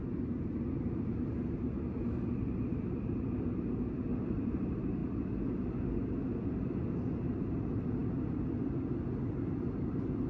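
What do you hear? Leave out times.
Seoul Line 5 subway train heard from inside the passenger car while running through a tunnel: a steady, loud low rumble of wheels on rail, with a faint high whine that comes and goes.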